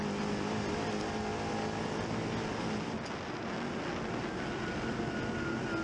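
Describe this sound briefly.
Dirt late model race car's 604 crate small-block V8, heard from inside the cockpit at racing speed, its pitch rising and falling again and again as it accelerates and backs off through the laps, with a few brief dips in level.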